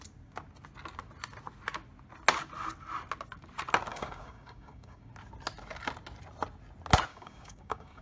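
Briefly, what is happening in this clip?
Fiskars scissors snipping through plastic zip ties on a packaging card: a string of sharp, irregularly spaced snaps and clicks, with the card and scissors being handled between cuts.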